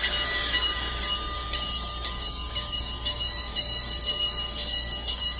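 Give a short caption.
Model Southern Pacific 4449 passenger train running past on the layout: a steady metallic ringing that fades as the locomotive moves away.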